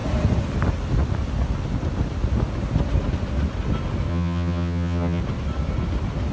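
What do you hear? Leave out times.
Strong wind buffeting the microphone: a heavy, irregular low rumble with no let-up.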